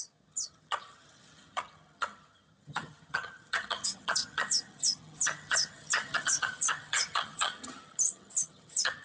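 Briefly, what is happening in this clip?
Squirrels giving their mating call.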